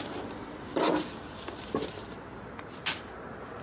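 A kitchen knife cutting through coriander stalks and striking the chopping board: four or five separate cuts about a second apart, the sharpest about half a second in.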